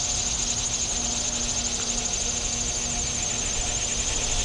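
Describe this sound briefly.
A steady, high-pitched chorus of insects chirring without a break.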